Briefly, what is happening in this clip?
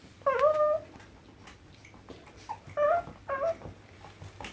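Bichon frise puppies yipping and whining during play.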